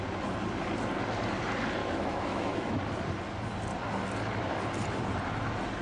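Several UH-1J, AH-1S and OH-6 military helicopters flying in formation, their rotors and turbine engines making a steady sound, mixed with strong wind noise on the microphone.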